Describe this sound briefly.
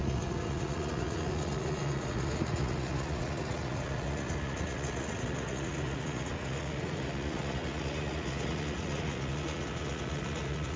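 John Deere 755 compact tractor's three-cylinder diesel engine running steadily at working speed while mowing with its deck engaged.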